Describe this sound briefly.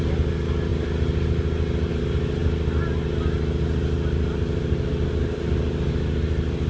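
A boat's engine running steadily under way: an even, low drone with no change in pitch.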